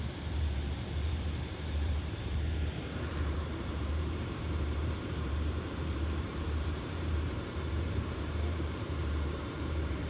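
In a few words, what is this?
train engine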